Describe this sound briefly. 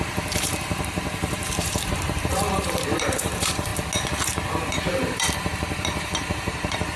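A ladle scraping and tapping against a glass bowl as shredded chicken is pushed off into a pot of stock: scattered light clinks over a faint low rumble.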